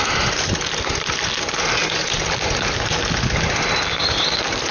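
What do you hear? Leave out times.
Bicycle rolling over a rough, debris-strewn track, its tyres crackling over grit and litter with many small clicks and rattles.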